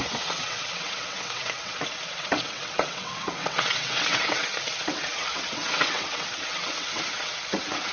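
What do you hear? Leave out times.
Chopped ginger and diced meat sizzling as they sauté in a stainless steel pot, stirred with a wooden spoon that scrapes and clicks against the pot.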